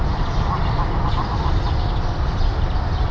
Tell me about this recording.
07:00 Berlin, Buch, Moorlinse - pond, wetland ambience